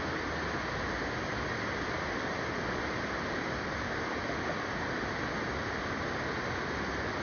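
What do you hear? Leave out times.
River water rushing over a low rock ledge into whitewater rapids, a steady noise that holds even throughout.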